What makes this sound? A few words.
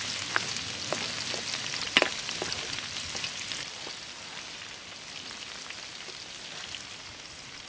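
frying pan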